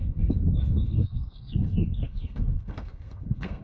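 A bird calls a quick run of high chirps that falls in pitch toward its end, lasting about two seconds, over a low rumble and scattered knocks.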